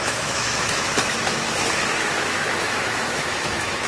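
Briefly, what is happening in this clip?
Road traffic noise.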